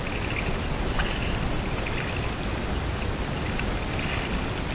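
Steady wind rushing on the microphone with shallow water lapping, and a few faint ticks.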